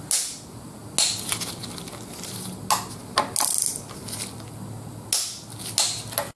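Ratchet-head torque wrench on the bolts of an engine's high-pressure fuel pump, metal on metal. There are four sharp loud clicks and a quick run of ratcheting clicks about three and a half seconds in. The sound cuts off suddenly near the end.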